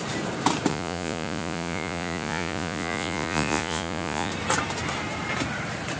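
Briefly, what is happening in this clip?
Busy background ambience: birds chirping, indistinct voices and scattered light clicks and taps.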